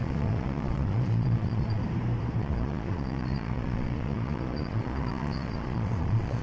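Steady road traffic rumble with a low, even hum, with faint high chirps now and then.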